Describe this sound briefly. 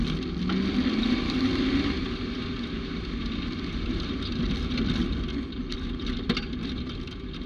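A utility vehicle's engine runs over rough ground amid a steady rush of noise and scattered knocks.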